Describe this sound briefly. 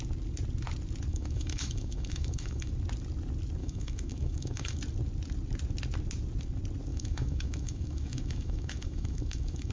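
Small wood campfire crackling: a steady scatter of sharp snaps and ticks over a low rumble of flame.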